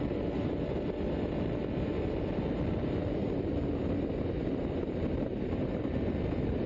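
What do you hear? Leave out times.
1995 Kawasaki ZX-6R's inline-four engine pulling at highway speed under a heavy rush of wind noise.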